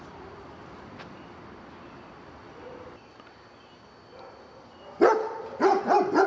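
Huskita puppy giving about four short barks in quick succession, starting about four and a half seconds in, while playing with a frisbee.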